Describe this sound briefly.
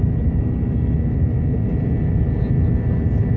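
Steady jet-engine hum and whine of an Airbus A320, heard inside the cabin as it taxis onto the runway, over a low rumble. The engines hold low taxi thrust and do not spool up.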